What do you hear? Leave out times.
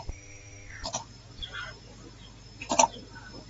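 Computer mouse button clicking: about four short double clicks, spread out and faint.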